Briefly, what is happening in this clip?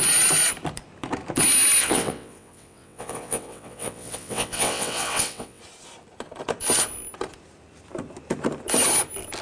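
Cordless power driver running in short bursts, more than a dozen in a row with brief pauses, each with a thin high motor whine, as it tightens the bolts of the car's underbody panel one after another.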